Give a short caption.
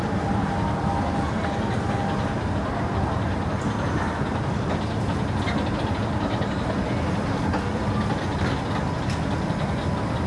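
Long metro-station escalator running steadily as it carries riders up, a continuous mechanical rumble and hum.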